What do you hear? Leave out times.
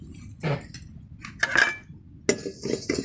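Metal spoon clinking and scraping against a steel kadai while rice is stirred as it dry-roasts.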